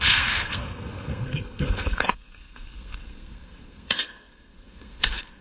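Dry reeds of a duck blind rustling as the hunter moves, then four sharp, short cracks spread over the next few seconds, the loudest about one and a half seconds in.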